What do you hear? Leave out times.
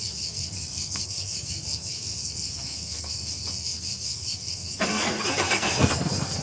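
Jaguar XJ6 straight-six cold-started.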